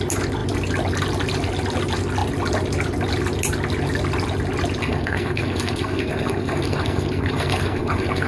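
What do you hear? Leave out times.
Steel nail nippers snipping thickened, impacted toenails: three short sharp clips spread out, over a steady low background noise.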